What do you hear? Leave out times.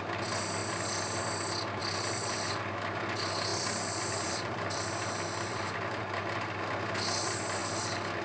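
Rough opal being ground on a wet 600-grit diamond wheel.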